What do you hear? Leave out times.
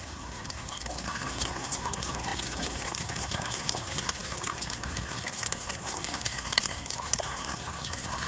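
Rainwater running off a roof in thin streams and splashing onto wet stones and into a small pool below: a steady trickle and splatter of falling water, thick with small drop splashes.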